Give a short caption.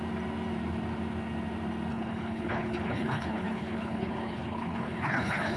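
Hitachi hydraulic excavator's diesel engine running steadily at close range while the bucket works logs into place.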